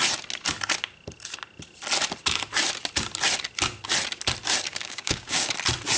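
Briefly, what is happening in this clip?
Crinkly material being crumpled and handled, with rapid crackles following one another almost without a break, as the nail art work mat is cleared up.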